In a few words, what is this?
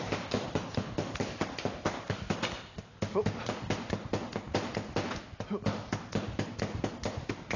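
stick on bag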